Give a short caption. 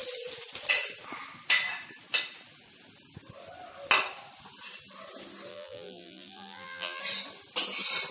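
Hot oil sizzling in a steel kadai as fried lotte (Bombay duck) fish pieces come out of the pan.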